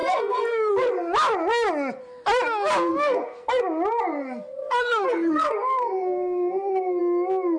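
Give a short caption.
Mastiff dog howling together with children howling along: long wavering howls that glide up and down, several voices overlapping, with brief pauses.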